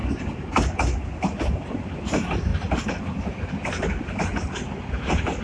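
Freight train's goods wagons rolling past at slow speed: a steady low rumble of wheels on rail, with irregular clanks and clicks from wheels and wagon bodies.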